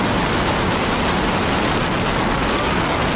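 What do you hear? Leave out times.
Steady rushing wind and road noise on the microphone of a vehicle driving along behind a truck.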